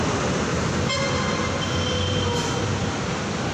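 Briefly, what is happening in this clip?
LRT-1 light rail train running away along elevated viaduct track, its rumble slowly fading over steady road traffic noise.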